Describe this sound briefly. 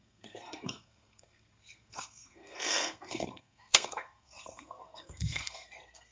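Plastic-wrapped merchandise rustling and crinkling in short, irregular bursts as it is handled.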